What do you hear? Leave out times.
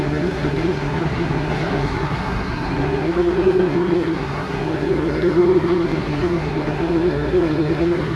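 Steady machinery running in a CNC woodworking factory.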